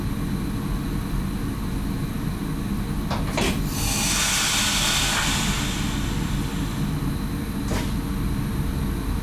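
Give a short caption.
Cab of an NS SGM Sprinter electric train.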